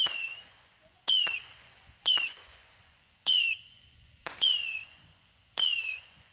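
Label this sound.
firework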